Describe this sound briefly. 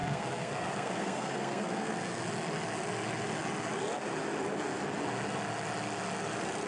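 Engines of several old-iron modified demolition derby cars running and revving at once, a loud continuous mix of wavering engine notes.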